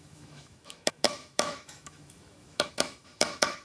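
Small brass-headed hammer tapping a punch to seat metal string-through ferrules into the back of a solid wooden guitar body: about eight light, bright metallic taps, loosely in pairs, with quiet gaps between.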